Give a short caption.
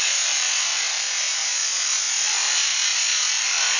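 Pressure washer jet spraying in a steady high hiss, the water blasting against raw fish and a wooden board.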